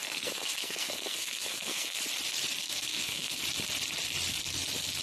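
Bicycle tyres rolling over packed snow and ice: a steady crackling crunch with a hiss, and a faint low rumble rising in the second half.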